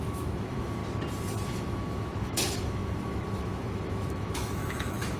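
Steady low room rumble with a faint steady hum, and one sharp click about two and a half seconds in.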